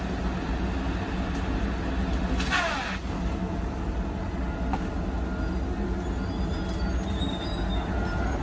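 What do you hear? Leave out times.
Tigercat tracked feller buncher moving through the woods, its track undercarriage squealing and squeaking over the steady drone of diesel engines.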